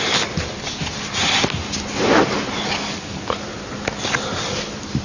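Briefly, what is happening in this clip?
A small dog sniffing and snuffling close to the microphone, among scattered light clicks and rustles.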